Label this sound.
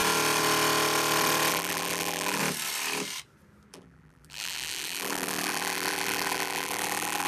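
jigsaw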